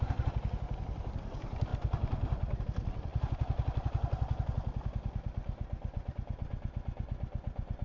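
Royal Enfield Classic 350's single-cylinder engine running at low speed, with an even, pulsing beat. The beat becomes a little softer in the second half as the motorcycle rolls slowly in.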